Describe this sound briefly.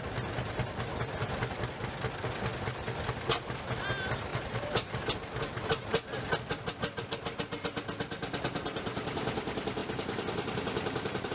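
An old tractor engine running with a rapid, even beat.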